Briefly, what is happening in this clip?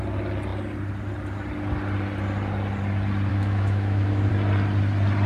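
Cessna 172 Skyhawk flying overhead, its piston engine and propeller droning.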